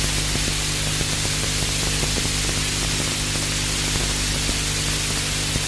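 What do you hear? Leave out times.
Steady electrical hum over hiss, the background noise of an old VHS recording of a TV broadcast, unchanged throughout with no other sound.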